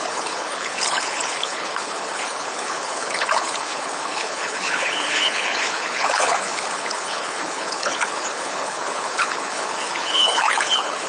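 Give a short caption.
Lakeside ambience: a steady hiss of moving water, with a few sharp clicks.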